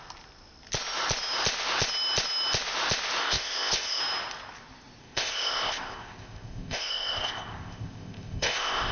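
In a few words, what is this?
revolver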